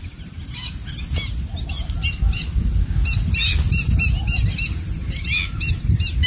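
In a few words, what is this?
birds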